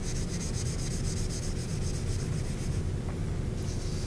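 Cotton pad rubbing pastel chalk onto paper in quick, repeated back-and-forth strokes, laying down a dark-to-light gradation, over a steady low background hum.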